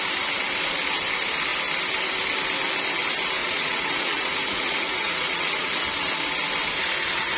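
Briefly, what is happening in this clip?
Band sawmill blade cutting lengthwise through a large, very hard log. It makes a steady, even sawing noise with a high ringing whine that holds throughout.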